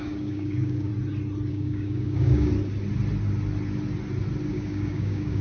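Kitten purring: a steady low rumble that swells briefly about two and a half seconds in.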